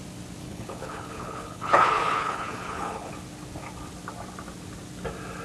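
A man's short, sharp snort through the nose about two seconds in, tailing off over about a second, followed by a few faint clicks.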